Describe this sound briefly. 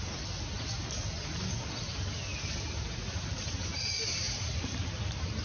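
Outdoor tree-canopy ambience of steady low hum and hiss, with scattered bird calls.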